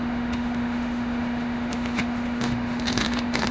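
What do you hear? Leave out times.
Baseball trading cards being handled and flipped through by hand.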